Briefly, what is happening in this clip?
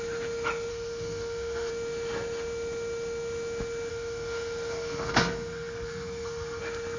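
Samoyed dog panting in short spells, with a few light knocks and scrapes.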